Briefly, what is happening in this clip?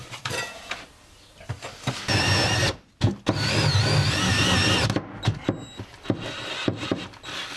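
Bostitch cordless drill driving a 5-inch hole saw into the wooden floor. A few knocks and clicks come first.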